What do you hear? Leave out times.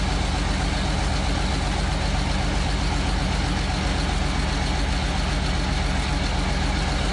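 Heavy diesel engine of road-building machinery running steadily and loud.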